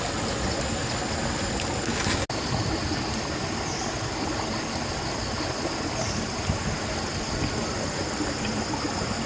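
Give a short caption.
Stream water running steadily, with a few small clicks and knocks over it and a faint steady high whine.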